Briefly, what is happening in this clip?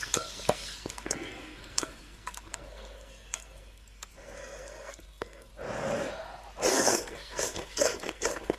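Noodles being slurped from a bowl of soup and chewed.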